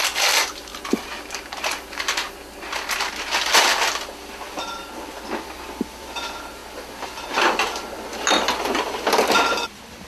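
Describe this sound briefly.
Handling noises.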